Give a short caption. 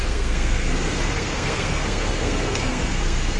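Steady rumble and hiss of a goods lorry heard from inside its cab, with no distinct engine note or knocks.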